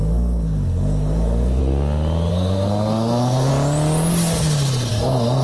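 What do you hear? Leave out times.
Mitsubishi Lancer Evolution X GSR's big-turbo four-cylinder engine, heard from inside the cabin, accelerating hard through two gears with a high turbo whistle that rises with the revs and falls at each shift.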